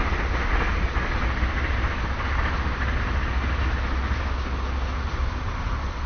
Fugang, 楊梅鎮 Taoyuan County - Hot noon
Distant thunder hit, Aircraft flying through, Train traveling through, Sony PCM D50 + Soundman OKM II
楊梅鎮 Taoyuan County, Taiwan, 14 August